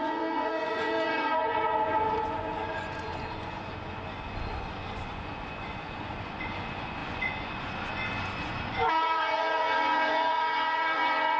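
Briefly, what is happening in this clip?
Alco S2 diesel switcher locomotive sounding its air horn in long held blasts as it approaches and passes.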